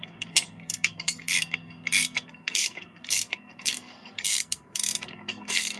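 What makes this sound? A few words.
ratchet wrench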